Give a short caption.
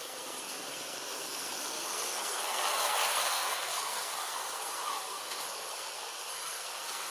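Outdoor background noise that swells and fades several times, like something passing at a distance.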